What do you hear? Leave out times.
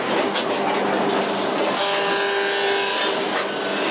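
Muller Martini SigmaBinder perfect binding machine running: a steady mechanical clatter and rattle with many small clicks.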